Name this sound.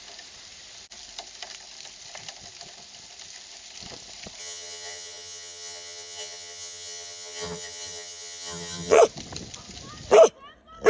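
dog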